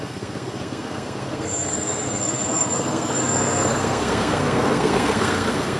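A motor vehicle's engine rumbling past, swelling gradually to its loudest about five seconds in and then easing off. A thin, high, steady squeal sounds for about two seconds, starting near two seconds in.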